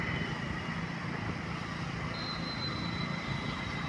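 Ride on a two-wheeler: steady engine hum and rushing road and wind noise, with a thin steady whistle over it and a brief higher tone in the second half.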